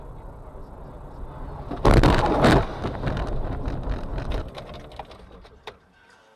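Car interior road and engine noise heard through a dashcam. About two seconds in, a sudden loud burst of noise breaks in; it is loudest for under a second, then dies away over the next two seconds, with a sharp click near the end.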